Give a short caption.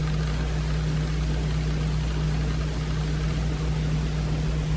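A steady low hum under a faint even hiss, with no distinct events.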